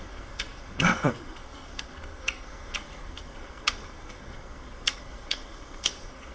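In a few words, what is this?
ticking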